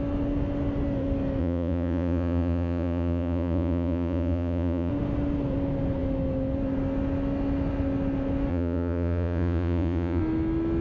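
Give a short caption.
Kawasaki ZX-6R's 636 cc inline-four engine running at steady cruising revs over constant wind noise.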